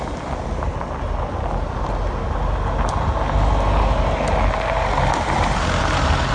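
A motor vehicle's engine running steadily, with wind rumbling on the microphone; the level rises slowly toward the end.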